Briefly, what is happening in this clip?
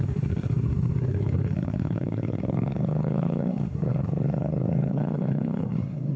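Yamaha MT-07's 689 cc parallel-twin engine breathing through an Akrapovic exhaust with the baffle (dB killer) removed.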